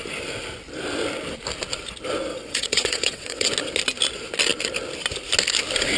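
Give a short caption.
Ice axes swung into frozen waterfall ice.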